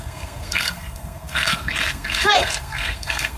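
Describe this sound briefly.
Water in an inflatable paddling pool splashing and sloshing in small, irregular splashes.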